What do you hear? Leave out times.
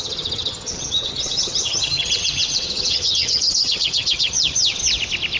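Birds chirping and calling, with many quick trills and a few sliding whistles, faint over a low steady hiss.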